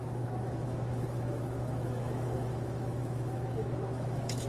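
Charcoal grill sizzling under a steady low hum and background voices, with a brief clatter of clicks near the end.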